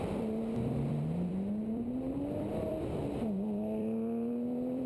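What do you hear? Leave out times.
Porsche Cayman flat-six through a GMG World Challenge cat-back sport exhaust, accelerating under load.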